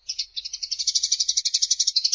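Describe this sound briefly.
Eurasian tree sparrow chirps in a fast, dense chatter of high notes, in long stretches broken by a few brief pauses.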